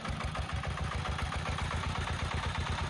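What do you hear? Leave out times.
Three-wheeled công nông truck's diesel engine running with a rapid, even firing knock.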